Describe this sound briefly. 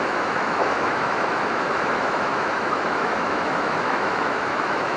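Shallow, rocky river babbling over stones: a steady, even rush of flowing water with no separate events.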